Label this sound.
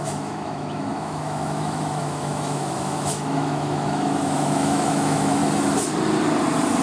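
truck engine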